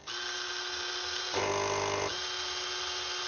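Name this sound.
espresso machine pump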